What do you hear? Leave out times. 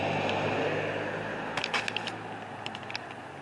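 A vehicle passing on the street.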